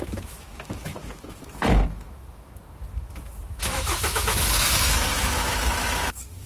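A Citroën van's door slams shut about one and a half seconds in. Then its engine cranks and starts, running loudly for a couple of seconds before the sound stops suddenly.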